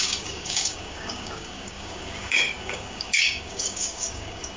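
Light clinks of metal kitchen utensils, four short taps spread over a few seconds, over faint steady room noise.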